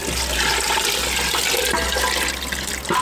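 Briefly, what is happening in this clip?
Cooking sounds from a pot: a wooden spoon knocking and stirring in a metal pot of meat and water, with sharp clicks.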